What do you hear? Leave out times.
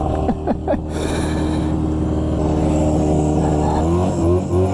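Vintage Arctic Cat Panther snowmobile's two-stroke engine idling steadily.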